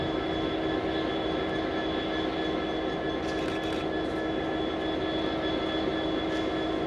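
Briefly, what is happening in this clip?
Class 66 diesel-electric locomotive's two-stroke V12 diesel engine idling while the train stands: a steady, unchanging drone with several constant tones on top.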